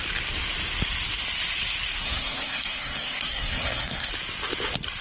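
Pieces of moose meat sizzling in hot fat in a cast iron skillet over a fire: a steady hiss. A few small clicks of a utensil against the pan, and one louder sharp knock about four and a half seconds in.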